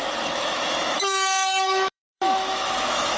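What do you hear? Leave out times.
SU42-class diesel locomotive SU4210-008 idling with a steady engine hum.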